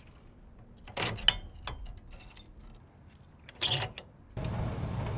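Metal clinks and rattles of a boat trailer's steel safety chains and coupler as they are hooked to a pickup truck's hitch: a ringing clink about one and a half seconds in, lighter clicks after it, and another cluster about three and a half seconds in. A steady low noise comes in near the end.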